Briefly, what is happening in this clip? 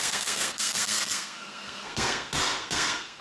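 Hand power tools and a welder working on steel exhaust tubing.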